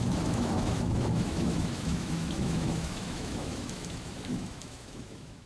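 Low, thunder-like rumble that steadily fades away to silence.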